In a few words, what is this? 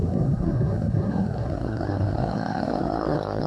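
RC plane engine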